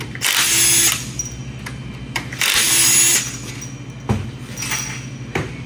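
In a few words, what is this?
impact driver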